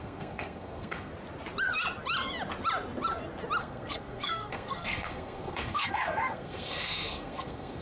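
A puppy whimpering: several short, high whines in small clusters.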